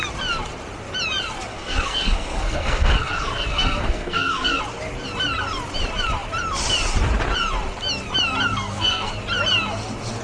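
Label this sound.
birds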